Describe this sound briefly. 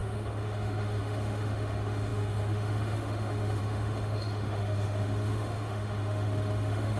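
Cat D6R XL bulldozer's diesel engine running steadily under work.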